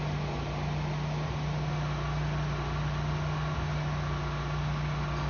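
A steady low motor hum.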